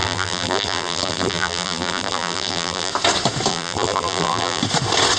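Footsteps of people walking on the loose rock and gravel floor of a narrow mine tunnel: irregular crunching steps, one or two a second.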